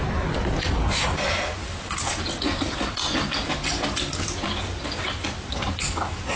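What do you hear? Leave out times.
A person eating close to the microphone: wet chewing and biting, with chopsticks clicking against a ceramic bowl. It comes as many small irregular clicks and crackles.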